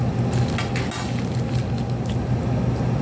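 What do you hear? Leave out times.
Eating sounds: a few short clicks of plastic utensils and wet mouth noises as rice is taken and chewed, over a steady low hum.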